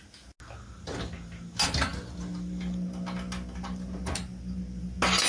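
Wiring connectors being unplugged and a circuit board handled inside an LCD monitor's metal chassis: scattered small clicks, a sharper click about two seconds in, and a louder short scraping rattle near the end, over a faint steady hum.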